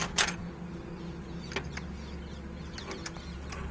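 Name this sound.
hand tools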